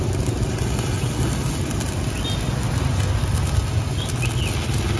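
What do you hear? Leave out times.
Stick-welding arc from a Classic ZX7-200CL inverter welder, crackling and sizzling steadily as the electrode burns a continuous bead along a steel bar, with a low hum underneath.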